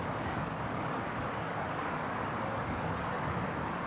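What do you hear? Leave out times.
Steady road traffic noise, a continuous rush of passing vehicles from the highway overpass overhead.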